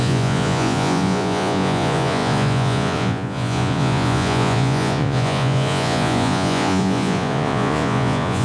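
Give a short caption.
V8 demolition-derby car engines revving hard, the pitch climbing and falling again and again, as two cars shove against each other with their wheels spinning.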